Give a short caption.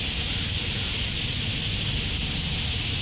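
Insects in the riverside trees chirring in a steady, unbroken high-pitched chorus, over a low rumble.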